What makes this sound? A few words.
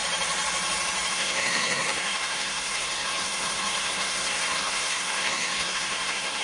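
drill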